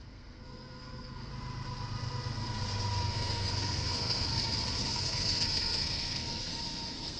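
Diesel freight locomotives leading a train past close by. Engine rumble and a high hiss build to a peak around the middle, then ease as the units go past.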